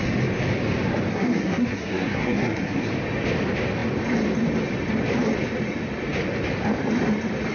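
Humsafar Express LHB coaches passing close by at speed: a continuous rumble of wheels on rail with repeated clacks as the bogies cross rail joints.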